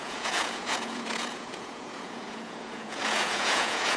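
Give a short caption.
Handling noises and short rustles.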